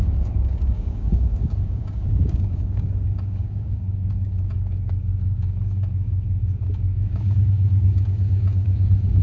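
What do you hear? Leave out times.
Cabin sound of a 1966 Cadillac Fleetwood Brougham on the move: its 429 V8 and road noise make a steady low rumble.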